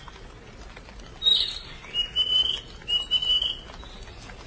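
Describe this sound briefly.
A songbird singing outdoors.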